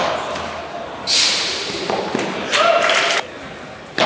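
Padel ball struck by rackets in an indoor hall: a sharp hit right at the start and another about four seconds in, each followed by a short echo. In between there is a brief hiss and a short call from a player.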